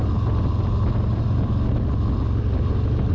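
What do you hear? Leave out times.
Motorcycle engine running while under way, its pitch gliding up and down several times with the throttle over a steady low rumble.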